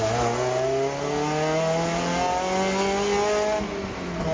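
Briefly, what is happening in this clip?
Race-prepared Mazda MX-5's four-cylinder engine heard from inside the car, revving up through the gears with the pitch dropping back at each upshift.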